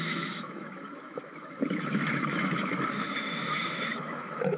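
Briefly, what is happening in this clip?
A diver breathing through a scuba regulator underwater.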